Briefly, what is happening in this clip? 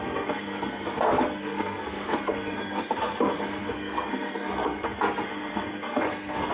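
Arçelik 3340 SJ front-loading washing machine in its wash cycle.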